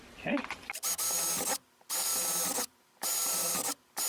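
Cordless drill boring a small pilot hole through a shed's siding wall. The motor whines steadily in four short runs that cut off sharply between them, after a few handling clicks about half a second in.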